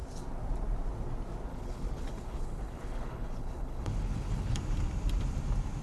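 Steady low road rumble inside the cabin of a moving Lexus, heard first in the LX 570 SUV and then in the LS 430 sedan. The rumble changes character about four seconds in.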